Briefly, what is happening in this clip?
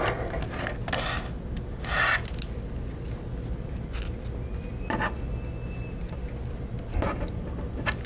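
Small clicks, taps and light scrapes of hands fastening M3 screws, washers and nylon lock nuts into a 3D printer's bed assembly, with faint clinks of the small metal hardware, scattered irregularly throughout.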